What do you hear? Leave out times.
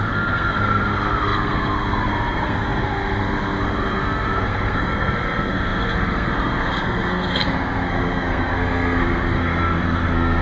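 An emergency vehicle siren wailing.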